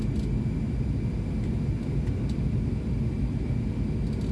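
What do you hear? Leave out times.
Steady airliner cabin noise on the landing approach: a loud, even low rumble of engines and rushing air, with a few faint steady tones over it.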